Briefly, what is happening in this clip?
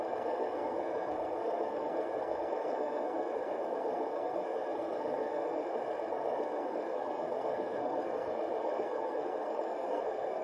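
Steady diesel truck engine sound running at an even, unchanging level with a rattle, the simulated engine noise of an RC model truck.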